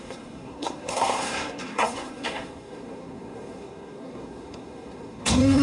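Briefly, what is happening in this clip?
Coffee machine running an instant rinse.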